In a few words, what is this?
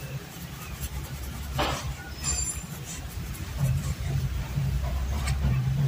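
paintbrush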